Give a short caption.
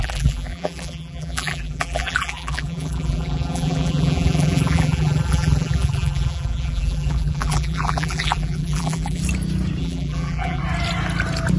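Hands squelching and sloshing mushrooms about in a pot of liquid, with small clicks and taps of handling.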